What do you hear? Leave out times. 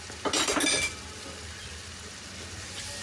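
Wooden spoon stirring a thick curry sauce in a metal frying pan.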